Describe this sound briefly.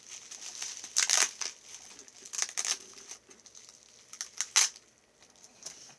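Packaging around a bundle of small perfume bottles being crinkled and torn open by hand: irregular rustling in spells, with quieter stretches between.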